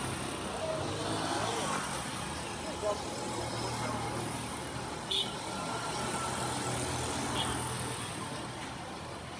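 Busy city street traffic: motor vehicle engines running steadily close by, with people's voices in the background. Two short sharp clicks or knocks, about three and five seconds in.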